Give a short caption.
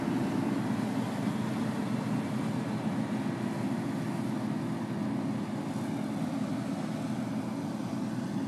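Claas Lexion 660 combine harvester running steadily while threshing grain, a continuous engine and machinery hum.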